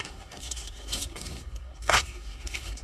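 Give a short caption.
Split kindling sticks being laid onto an ash bed in a brick hearth: dry wood knocking and clattering lightly, a few sharp knocks scattered through.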